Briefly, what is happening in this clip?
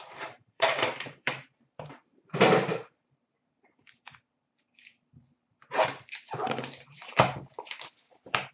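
Hands unwrapping a trading-card box: plastic shrink-wrap crinkling, and the cardboard box and metal tin being handled, in irregular bursts of rustling and knocks with two short pauses.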